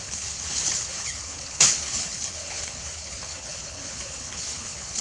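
Outdoor ambience: a steady high hiss, with a sharp click about two seconds in and another near the end.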